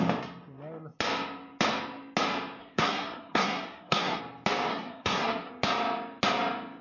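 Hand hammer striking a chisel held on a steel sheet, cutting along a line in the sheet metal: evenly spaced blows about two a second, each with a short metallic ring.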